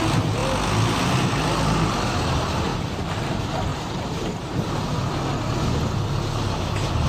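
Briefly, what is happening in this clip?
Large passenger coach's diesel engine running as it drives slowly past at close range, with tyre and road noise.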